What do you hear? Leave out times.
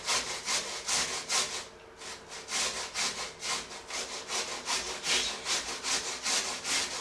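Peeled raw potato grated on a hand-held metal grater over a metal bowl.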